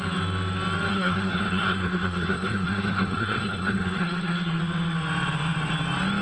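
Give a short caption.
DJI Phantom quadcopter's electric motors and propellers whirring loudly and steadily, heard from the GoPro on its own frame.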